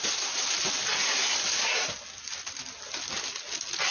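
Clear plastic packaging crinkling and rustling as a dress is pulled out of its bag. It is loudest in the first two seconds, quieter after, with another burst near the end.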